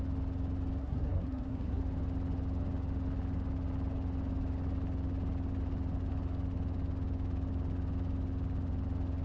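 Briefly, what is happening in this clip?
Robinson R22 helicopter heard from inside the cockpit, its main rotor and four-cylinder Lycoming piston engine running steadily: a constant low drone with a steady hum over it.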